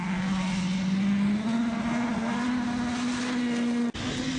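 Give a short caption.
World Rally Cars' 1.6-litre turbocharged four-cylinder engines held at high revs on a gravel stage.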